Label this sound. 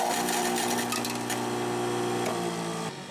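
electric motor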